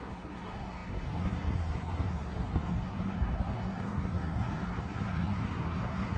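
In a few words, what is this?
truck engine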